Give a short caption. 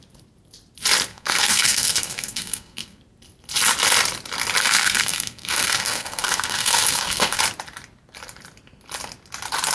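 A small plastic wrapper crinkling in irregular bursts as it is twisted and pulled at by hand to tear it open, with short pauses between bursts.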